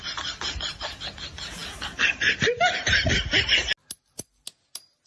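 Laughter for about four seconds, then after a sudden cut a metal spoon tapping a nail held against a wall: sharp, evenly spaced metallic taps about three a second, some with a faint ring.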